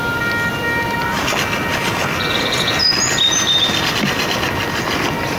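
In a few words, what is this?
bird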